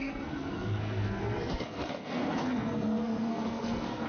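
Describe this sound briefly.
Car engine revving hard.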